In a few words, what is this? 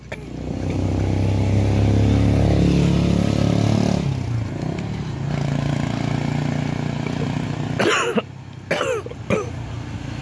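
vehicle engine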